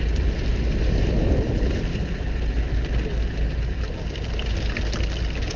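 Small fishing boat's engine running with a steady low rumble, with scattered knocks and rattles of the net and catch being hauled aboard, more of them near the end.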